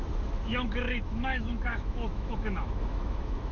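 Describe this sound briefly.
Steady low engine and road rumble inside a Honda S2000's cabin while it drives, heard under talking.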